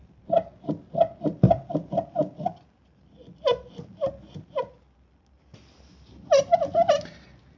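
Opel Astra dual-mass flywheel rocked back and forth by hand, its two halves knocking together in short, ringing metallic clunks: a quick run of about ten, four more in the middle and a fast cluster near the end. The knock comes from free play between the flywheel's two masses.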